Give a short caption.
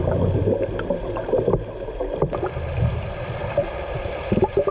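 Diver breathing through a regulator underwater: bubbling exhalations and low groans that fall in pitch, several times, over a steady hum.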